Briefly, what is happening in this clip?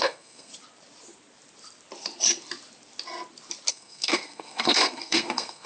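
Wooden rigid heddle loom clacking as a plain down-shed pick is woven: the heddle is shifted and beaten, and the shuttle is passed. A scattered run of sharp wooden knocks and clicks.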